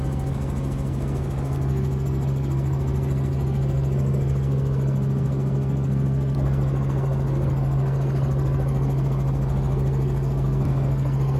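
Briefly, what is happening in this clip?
Helicopter in flight heard from inside its cabin: the steady drone of the engine and rotor, with a strong constant low hum under a rushing noise.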